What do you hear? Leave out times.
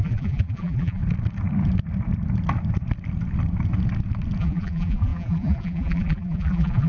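Mountain bike running fast down a rocky forest trail: wind rumbles steadily on the GoPro microphone while tyres and frame rattle and clatter over stones, with frequent short knocks throughout.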